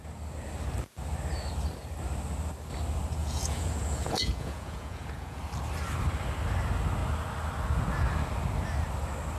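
Wind rumbling on the microphone, with a single sharp crack about four seconds in as a driver strikes a golf ball.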